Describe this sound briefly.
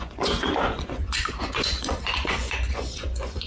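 Close-up eating sounds of boiled snails and braised crab: irregular chewing and biting, with sharp clicks of shells being handled.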